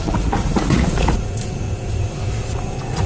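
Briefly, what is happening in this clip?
Porcupine fish linarang stew bubbling at a boil in a metal wok, with the clatter of a pot lid and utensils a few times along the way.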